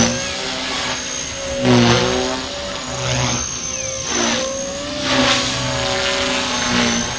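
Blade Fusion 180 Smart electric RC helicopter in flight: a steady high motor and rotor whine whose pitch sags and recovers as head speed changes, with louder rotor whooshes as the blades are loaded, most clearly about a second and about two seconds in.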